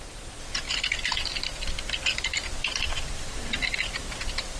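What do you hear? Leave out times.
Typing on a computer keyboard.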